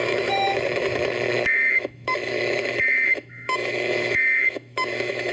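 Emergency alert weather radio speaker hissing with broadcast static, then sounding three short buzzy data bursts about 1.3 seconds apart. These are the EAS end-of-message code closing the warning broadcast.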